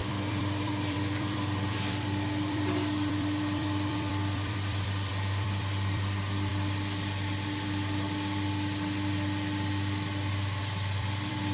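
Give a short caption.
ANDI Stratos CNC router running under power: a steady, loud machine hum with a steady whine over it and a hiss on top.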